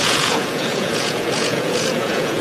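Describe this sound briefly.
Steady hubbub of a crowd, many voices chattering together without any single voice standing out.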